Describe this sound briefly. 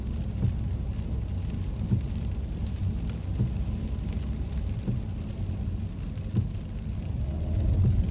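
Rain falling on a car's roof and windshield, heard from inside the cabin over the car's steady low road rumble, with the windshield wipers sweeping across the wet glass.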